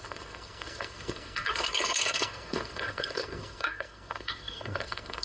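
Hand tools and metal parts clinking and tapping, with a brief scraping rattle about two seconds in and a couple of sharp metallic clicks after it.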